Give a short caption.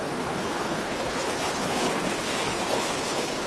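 Steady, unbroken rushing of water.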